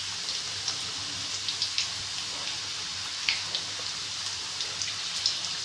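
Samosas deep-frying in hot oil: a steady sizzle with scattered crackling pops.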